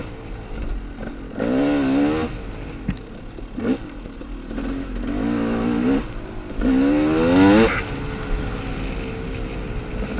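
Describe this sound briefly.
Dirt bike engine revving up and easing off again and again as it is ridden, its pitch rising with each pull of the throttle.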